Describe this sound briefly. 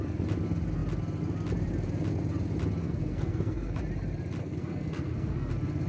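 Small motorboat engine running steadily, carrying the boat along.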